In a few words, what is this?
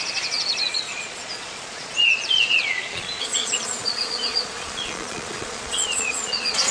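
birds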